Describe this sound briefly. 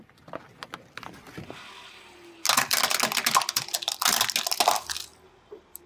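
A car tyre rolling slowly over small objects on asphalt, crushing them: plastic balls, a bundle of coloured pencils and candy-coated chocolates. The sound comes as loud crunching and cracking in three separate bursts, with quiet gaps between.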